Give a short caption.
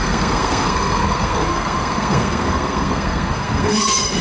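ScotRail Class 170 Turbostar diesel multiple unit moving slowly past on a curve, with a steady rumble and a thin wheel squeal.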